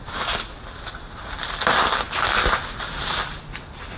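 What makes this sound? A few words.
plastic wrap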